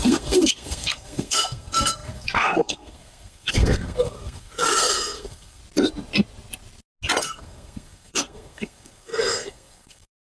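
Close-miked eating of raw oysters: wet chewing, smacking and slurping in irregular bursts, with a few longer sucking or swallowing sounds. A light clink of a spoon comes near the end.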